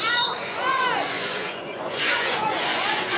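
Several spectators' and sideline voices calling out and talking over one another, with no clear words.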